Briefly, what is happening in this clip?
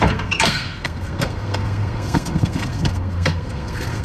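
Trailer tire and wheel work: scattered sharp clanks and knocks over a low steady hum.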